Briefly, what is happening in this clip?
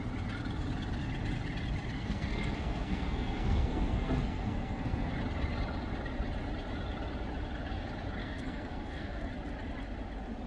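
Train hauled by Battle of Britain class steam locomotive 34067 Tangmere rumbling along the rails as it pulls away, the sound slowly fading.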